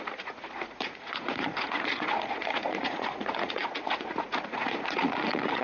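Several horses' hooves clopping and scuffing on a dirt street as riders mount up, in an irregular run of knocks that grows louder and busier near the end.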